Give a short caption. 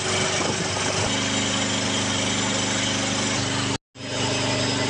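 J. P. Sauer WP151L piston air compressor running steadily, a continuous loud machine noise with a low steady hum.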